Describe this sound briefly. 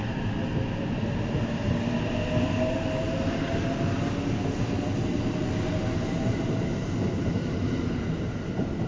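Electric train moving along a station platform, running and rumbling close by with a motor whine that rises slowly in pitch as it gathers speed.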